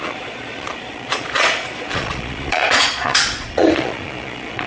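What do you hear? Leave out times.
Tableware clinking and knocking as people eat: about a dozen sharp taps of spoons or chopsticks against bowls and dishes at irregular intervals.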